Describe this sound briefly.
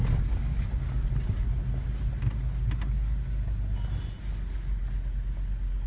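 Pickup truck heard from inside the cab while driving on a rough, muddy dirt track: a steady low rumble of engine and tyres, with a few short knocks and rattles.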